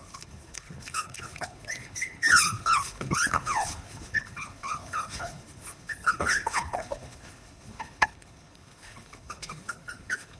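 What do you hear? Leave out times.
Young Finnish Lapphund puppies whimpering and squeaking in short, high calls, some sliding down in pitch, in scattered bouts with brief pauses. Small clicks and rustles sound between the calls.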